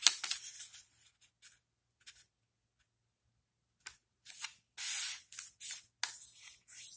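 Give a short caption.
A square of origami paper being folded in half corner to corner by hand and creased, sliding on a wooden tabletop.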